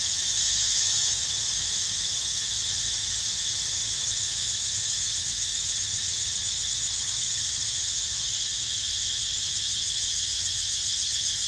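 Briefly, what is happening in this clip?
A steady, high-pitched chorus of insects buzzing without a break, with a faint low rumble underneath.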